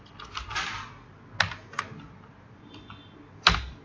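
Computer keyboard typing: a few irregular keystrokes, with a louder click near the end.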